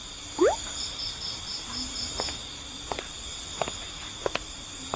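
Night ambience of crickets chirping steadily. About half a second in comes a quick rising whoop, the loudest sound. It is followed by a string of light clicks, roughly one every 0.7 seconds.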